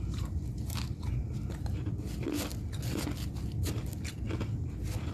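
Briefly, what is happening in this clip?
Fresh freezer frost crunching as it is bitten and chewed, in a run of irregular crisp crunches.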